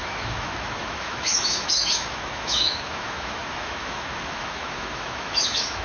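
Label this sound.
cockatiel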